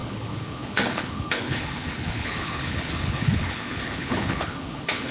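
Hoist chain and cast-iron small-block Chevy engine block being lowered into a plastic tub: a few sharp clanks, two early and two close together near the end, over steady background noise.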